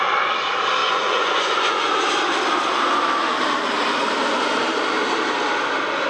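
Boeing 787 Dreamliner's twin turbofan engines passing low overhead on landing approach, gear down: a loud, steady jet rush with a whine that falls slightly in pitch around halfway through.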